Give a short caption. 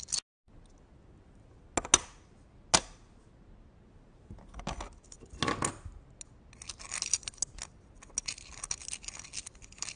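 Plastic LEGO bricks being handled and snapped together. First come a few sharp separate clicks.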